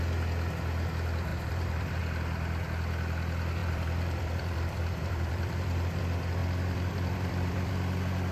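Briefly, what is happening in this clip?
Ford 2000 tractor engine running steadily just after starting.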